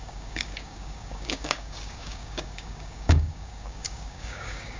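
A drink is set down on a desk with one dull thump about three seconds in. A few faint clicks and small handling sounds come before it, over a steady low hum.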